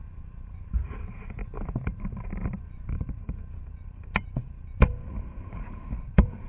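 Handheld camera carried on foot: a low rumble with scuffing, and three sharp handling knocks about four, four and a half and six seconds in.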